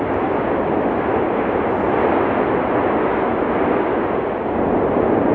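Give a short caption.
La Palma volcano erupting, lava fountaining from its vent: a continuous, steady rushing noise.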